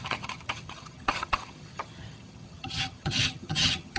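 A brush scrubbing back and forth over a painted wooden drawer front, about two strokes a second, starting about three seconds in and working the freshly misted paint. Before that there are only a few light taps and clicks.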